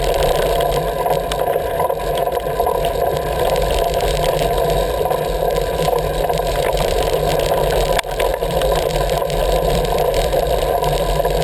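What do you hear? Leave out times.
Steady wind and road rumble on a camera riding a moving vehicle along a rough lane.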